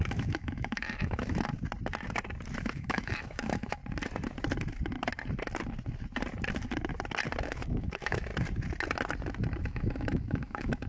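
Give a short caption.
Ice skate blades gliding and scraping over clear lake ice, a continuous crackling scrape with a low rumble underneath.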